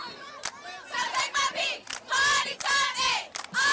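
A group of cheerleaders shouting a chant in unison, in short rhythmic phrases.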